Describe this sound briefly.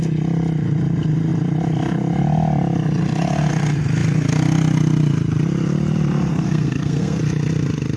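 Rally motorcycle's single-cylinder engine revving hard and unevenly under load as the bike claws up a steep, rocky slope.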